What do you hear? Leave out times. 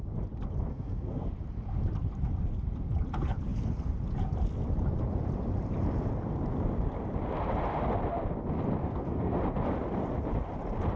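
Strong wind buffeting the microphone in a steady low rumble, with choppy lake water washing against the boat.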